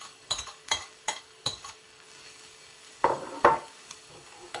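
Metal spoon tapping and scraping a ceramic plate, about five quick taps, as grated carrot and chopped onion are pushed off it into a frying pan of hot sunflower oil, with a light sizzle underneath. About three seconds in the spoon knocks twice against the pan while stirring the vegetables.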